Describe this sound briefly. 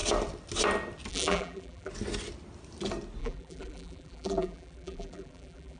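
Kitchen knife cutting apple on a plastic cutting board.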